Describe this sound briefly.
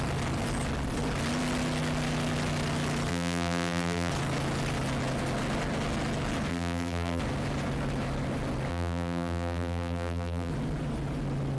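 Stock car's V8 engine heard from inside the cockpit, very loud and continuous, its pitch slowly falling as the car slows toward pit road.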